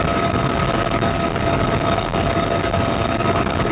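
Bell UH-1Y Venom helicopter's twin turboshaft engines and rotor running steadily, heard from inside the cabin with the door open: a steady high turbine whine over a dense rumble and rush of air.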